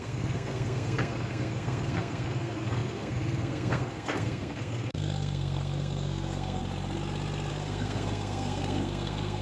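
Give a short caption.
A John Deere tractor's diesel engine running under load as it hauls a loaded trailer through a rocky riverbed, with frequent knocks and rattles.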